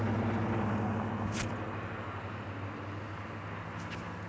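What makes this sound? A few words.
vehicle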